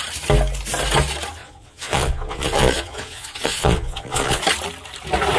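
Steel boring rod knocking and clanking against the steel casing pipe of a hand-bored well, each sharp knock with a low thump and a brief metallic ring, loudest near the start and about three and a half seconds in. Water is poured down the pipe to ease the auger's work.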